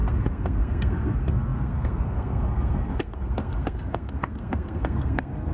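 Street ambience: a steady low rumble of city traffic with a run of short, sharp footstep clicks on pavement.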